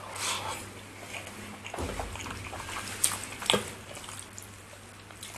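Close-miked eating by hand: fingers squishing and mixing rice with chickpea and mutton curry, along with chewing. Two sharp clicks come a little past the middle.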